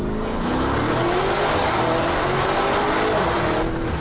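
Lamborghini Urus twin-turbo V8 accelerating hard from standstill in Corsa mode, the engine note climbing again and again as it pulls through the gears. Heard from inside the cabin with the windows open in a tunnel.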